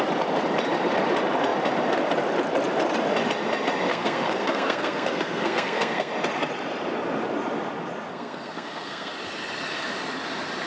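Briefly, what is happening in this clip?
A train of narrow-gauge slate wagons carrying riders rolls past on the rails, rumbling and clicking over the rail joints, with a steady hum as it approaches.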